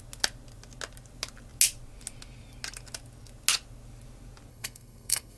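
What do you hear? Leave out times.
Plastic case of a laptop battery pack cracking and snapping as it is pried apart with pliers.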